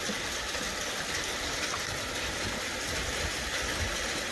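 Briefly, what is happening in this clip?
Hail and rain pelting down, a dense, steady clatter of countless small impacts.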